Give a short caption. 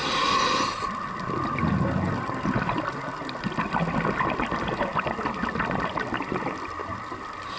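Scuba diver breathing through a regulator underwater.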